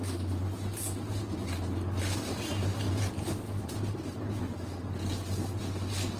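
Felt-tip chisel marker rubbing on paper in several short strokes as a section is coloured in, over a steady low hum.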